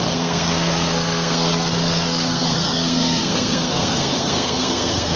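Helicopter hovering close by: a steady, loud rush of rotor and turbine noise with a low hum beneath it.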